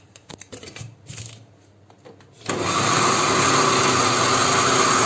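A few faint knocks, then about two and a half seconds in a countertop electric blender switches on and runs steadily. It is beating an egg into sugar and oil for cake batter.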